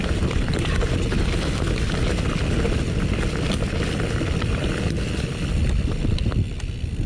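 Mountain bike rolling fast downhill on a dirt trail: tyres crunching over dirt and leaves, with rapid rattling and knocking from the bike and wind on the microphone. It gets a little quieter near the end as the trail turns to grass.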